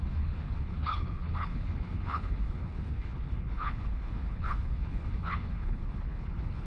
林森公園, Taipei City - Night park
Pedestrian, Traffic Sound, Dogs barking, Traffic Sound, Environmental sounds
Please turn up the volume a little
Binaural recordings, Sony PCM D100 + Soundman OKM II